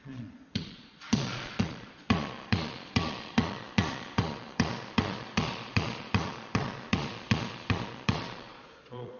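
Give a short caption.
Scattered knocks and taps on metal.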